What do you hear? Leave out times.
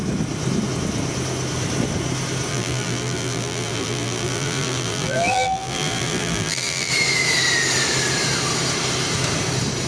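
Chichibu Railway Deki 300-class electric locomotive standing with a steady hum from its air compressor, broken by two brief rising squeals and a falling whine.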